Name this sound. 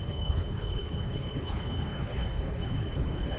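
diesel locomotive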